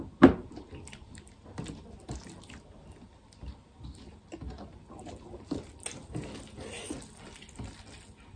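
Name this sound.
hand mixing food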